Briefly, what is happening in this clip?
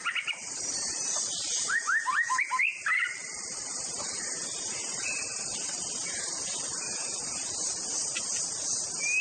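White-rumped shama (murai batu) singing bouts of quick rising and falling notes.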